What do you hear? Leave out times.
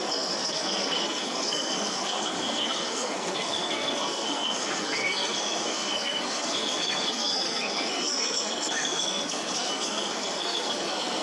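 Many birds chirping and calling together, with a steady high trill running underneath.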